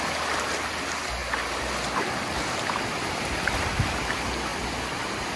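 Ocean surf washing in the shallows: a steady rush of breaking waves and foamy water.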